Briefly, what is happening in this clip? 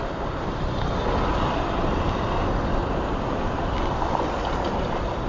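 Steady rush of wind and road noise from a motorcycle on the move.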